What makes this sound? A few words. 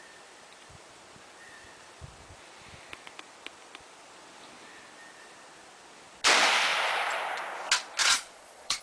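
rifle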